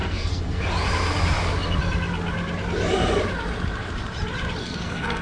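Scale RC rock crawler's electric motor and gearbox whining as it creeps over rocks, the pitch rising and falling with the throttle.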